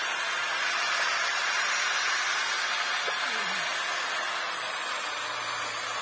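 Electric random orbital sander running steadily with its pad pressed flat on a pine board, a loud, even hiss.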